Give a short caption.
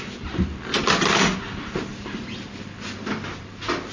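Handling and movement noise from a handheld camera.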